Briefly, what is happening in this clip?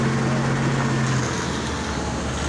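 MAZ 105 articulated city bus's diesel engine and drivetrain heard from inside the bus.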